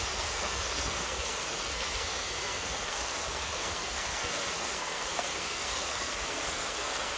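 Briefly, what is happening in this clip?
Waterfall pouring into a plunge pool: a steady rush of falling water.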